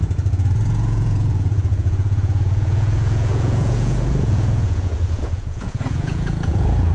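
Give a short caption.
Motorcycle engine running while the bike rides through shallow flood water, the engine note rising and falling with the throttle, with water sloshing and splashing around the wheels.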